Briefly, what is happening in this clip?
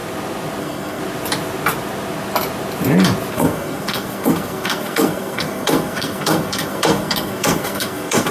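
Hand-pumped bottle-jack shop press pushing a worn die-cast crossfeed gear off its peened-over square shaft.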